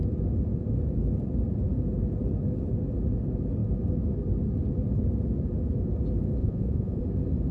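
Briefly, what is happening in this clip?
Airbus A320 cabin noise during the climb, heard inside the cabin over the wing: a steady low rumble of engines and airflow with a steady hum on top.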